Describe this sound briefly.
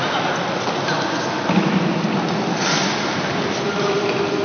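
Futsal game in a large echoing sports hall: players' shouts and calls.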